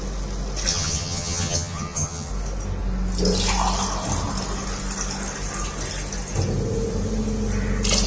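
Water poured from a steel tumbler into a pressure cooker of soaked basmati rice, splashing in over the rice in separate pours a few seconds apart: glassfuls measured in to cook the rice.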